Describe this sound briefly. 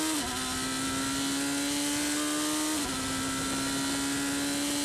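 Radical SR3's motorcycle-derived engine heard from the open cockpit, revs climbing with quick upshifts.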